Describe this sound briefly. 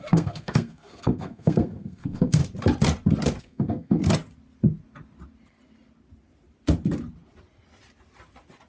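A pry bar and hammer working trim strips off mobile home wall paneling, with irregular knocks and cracks.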